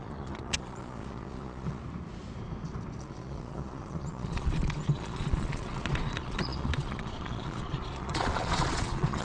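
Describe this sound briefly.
Largemouth bass being played on a baitcasting rod and reel from a kayak: low rumble of wind and handling on the microphone, with a few sharp clicks.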